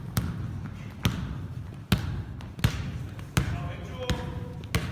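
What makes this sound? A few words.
basketball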